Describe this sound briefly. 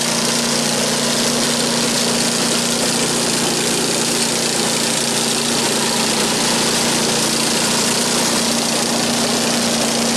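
Engine of a remote-controlled tracked lawn mower running steadily at an unchanging pitch while it mows tall grass and brush.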